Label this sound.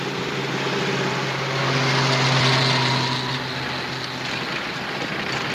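truck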